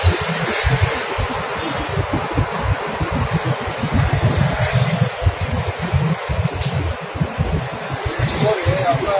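Outdoor street ambience: a continuous, choppy low rumble with indistinct voices, and a faint voice speaking near the end.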